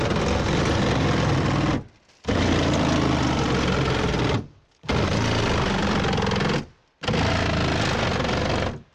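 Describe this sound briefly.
Irregular knocks and clatter of debris being handled.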